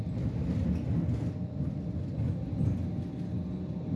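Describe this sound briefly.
Electric tram heard from inside while running on street track: a steady low rumble of wheels on rail.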